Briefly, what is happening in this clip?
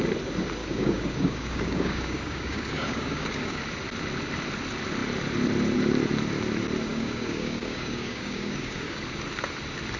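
Heavy rain on a moving motorcycle, picked up by the rider's microphone as a steady hiss.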